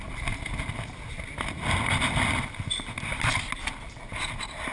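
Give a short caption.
Scattered sharp clicks and knocks of people handling harness straps and metal rescue hardware in a cable-car cabin, over a low background rumble.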